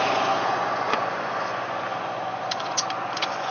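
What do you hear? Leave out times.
A vehicle passing by on the road.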